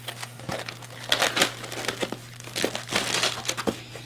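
Foam packing insert being handled and pushed down into a cardboard shipping box: irregular rustling, rubbing and sharp crinkling clicks, over a steady low hum.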